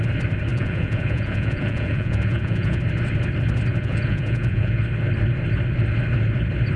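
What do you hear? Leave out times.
Steady wind and tyre rumble on a bicycle-mounted action camera as the bike rolls along a tarmac path.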